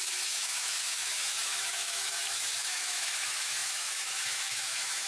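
Chopped tomato sizzling loudly in hot oil in a kadai with whole spices, a steady hiss as the tomato's juice hits the oil and turns to steam.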